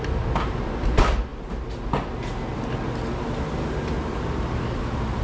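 Background of an industrial workplace with its machines not yet running: a steady low hum with a few scattered knocks and clicks, the loudest about a second in.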